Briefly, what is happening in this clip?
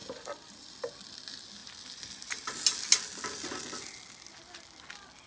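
Spatchcock chicken sizzling over hot charcoal on an Asado grill, with scattered clicks and taps of a spatula against the grill bars and cutting board.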